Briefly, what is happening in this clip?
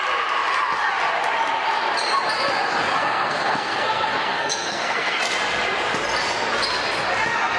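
Indoor volleyball match in a large, echoing gym: players and spectators calling out and cheering, with sharp slaps of the ball being hit and bouncing off the hardwood court.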